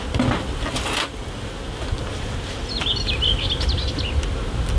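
Honey bees buzzing around an opened beehive, with two sharp knocks of equipment being handled about half a second and a second in. A small bird chirps for about a second and a half from about three seconds in.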